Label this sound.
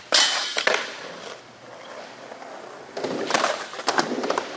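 skateboard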